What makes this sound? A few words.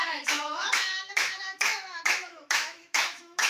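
singing and clapping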